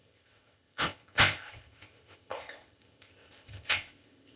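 Knife cutting up pigeon meat on a plastic cutting board: several sharp knocks of the blade against the board at irregular intervals.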